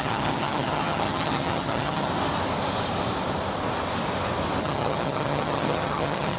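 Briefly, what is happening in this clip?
Tractor-mounted threshing machine with conveyor running, driven by the tractor: a loud, steady mechanical clatter and rumble.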